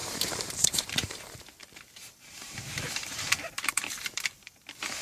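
Plastic housing of an Audi MMI control panel being handled and pried apart at its clips with wooden sticks: scattered small plastic clicks and rustling, with a quieter spell in the middle.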